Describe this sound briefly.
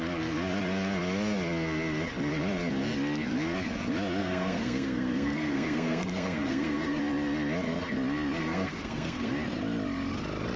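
Dirt bike engine being ridden off-road, its pitch rising and falling over and over as the throttle is worked through the revs.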